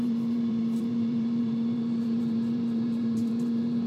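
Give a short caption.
Air fryer running: a steady electric fan-motor hum with one strong low tone over a rushing-air noise.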